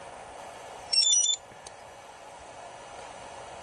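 HTRC C240 Duo battery charger beeping: a quick run of high tones that step in pitch, lasting about half a second, a little over a second in. It marks the charger starting a new job and asking to confirm the 4S cell count. A faint steady hiss runs underneath.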